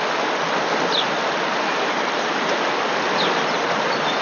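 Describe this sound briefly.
Steady rush of a fast-flowing river running over a shallow riffle, with scattered short high chirps and a brief trill over it.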